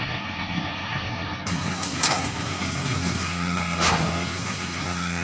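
Hitachi hydraulic excavator's diesel engine running steadily as the machine swings its boom and works its bucket, with two short knocks about two and three and a half seconds in. The sound fades up at the start.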